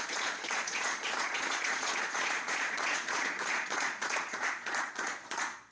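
Small audience applauding: many pairs of hands clapping steadily, dying away about five and a half seconds in.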